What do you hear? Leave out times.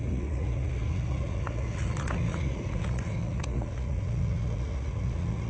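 Sailing yacht's inboard engine running steadily under way, a constant low hum.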